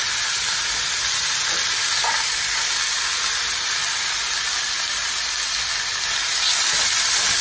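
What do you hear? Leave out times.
Curry-seasoned goat pieces sizzling as they hit hot oil and curry paste in a preheated pan.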